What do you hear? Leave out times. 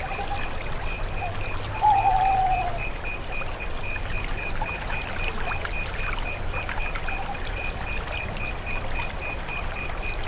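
Night ambience of water trickling and lapping, under a steady, fast-pulsing cricket chorus and a higher continuous insect trill that comes and goes in places. A few short, arching calls sound now and then.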